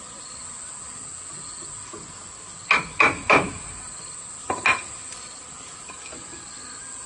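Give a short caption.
Wooden mallet striking a steel chisel to cut a mortise in a wooden board.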